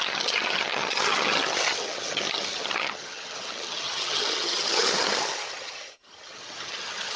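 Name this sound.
waves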